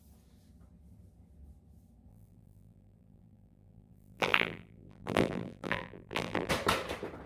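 Pool balls on a billiard table: a sharp clack as the shot is struck into the three-ball cluster about four seconds in, then a quick run of knocks and clatters over the next few seconds as the balls hit the cushions and drop into the pockets.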